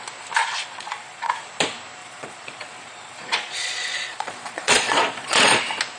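Scattered small clicks and knocks of plastic airsoft rifle parts and wiring being handled during reassembly, with a brief scrape about three and a half seconds in and the sharpest clicks near the end.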